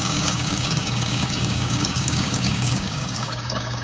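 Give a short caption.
Stream of tap water splashing into the plastic tub of a mini portable washing machine as it fills, with a steady low hum underneath.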